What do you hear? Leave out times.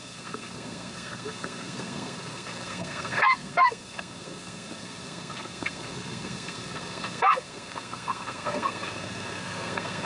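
A dog barking in short, high-pitched yips, some single and some in quick runs of two to four.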